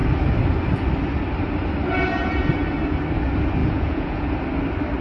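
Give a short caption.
Electric locomotive running away along the station track with a steady low rumble.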